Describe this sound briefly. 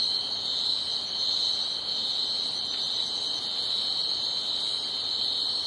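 Crickets chirping at night in a dense, steady chorus: a continuous high-pitched trill with no pauses.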